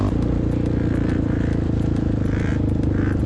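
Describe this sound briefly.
Sport quad's engine running hard under load, heard from on board. Its pitch steps up and down several times with throttle and gear changes.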